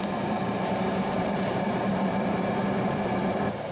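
Beef sizzling on a charcoal grill, a steady hiss over the hum of a fan. Near the end the hiss cuts off abruptly, leaving a quieter hum.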